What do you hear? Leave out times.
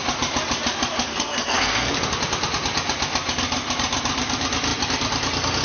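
Rebuilt Caterpillar C-12 inline-six diesel running.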